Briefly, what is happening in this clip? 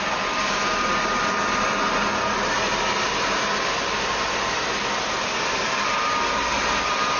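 Glatt Uniglatt laboratory fluid-bed dryer running: its blower gives a steady, loud rush of air with a thin steady whine.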